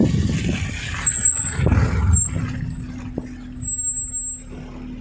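Safari vehicle's engine running with a steady low hum, after a rumbling stretch with a couple of dull bumps in the first two seconds. Short, thin high-pitched tones sound about a second in, again near two and a half seconds, and longest near four seconds.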